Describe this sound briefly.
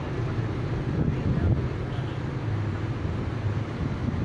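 Scania P310 fire truck's diesel engine running under way, heard inside the cab as a steady low drone mixed with road noise.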